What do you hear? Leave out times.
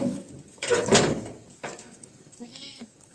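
A herd of goats bleating in a pen, many wavering calls overlapping, with sharp knocks among them.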